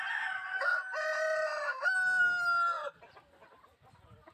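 Rooster crowing: one long call in several held notes that cuts off about three seconds in, followed by quieter clucking.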